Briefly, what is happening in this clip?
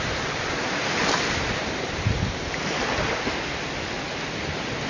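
Ocean surf.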